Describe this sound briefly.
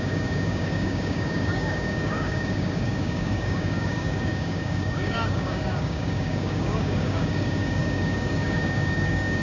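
Helicopter engine and rotor noise heard from inside the cabin in flight: a loud, steady drone with a constant high-pitched whine over it.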